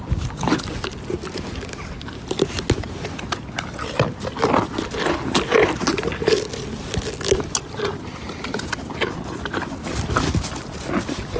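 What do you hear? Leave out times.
A horse biting and chewing carrots close up.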